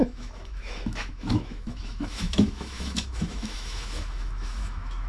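Cardboard box and plastic packing rustling and crinkling, with scattered light clicks and knocks, as a new wheel is unpacked from its box.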